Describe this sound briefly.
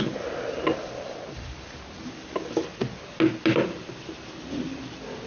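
Makeup items being handled.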